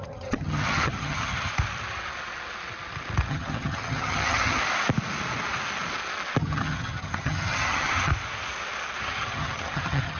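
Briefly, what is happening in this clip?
Fireworks display.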